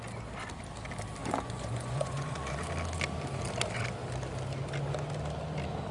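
LGB garden-railway model of the HSB steam locomotive 99 7238-1 running past with its coaches: a low running hum with scattered clicks of the wheels on the track.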